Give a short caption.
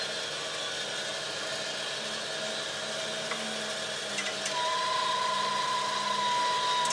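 Mantis 6010 crawler crane's diesel engine running steadily, heard from inside the cab as the crane travels on its tracks.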